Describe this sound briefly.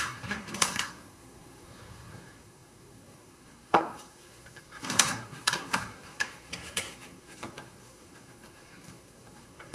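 Pressed-steel toy car being taken apart by hand with a small tool: scattered metal clinks, knocks and scrapes as tabs are pried and parts are handled and set down.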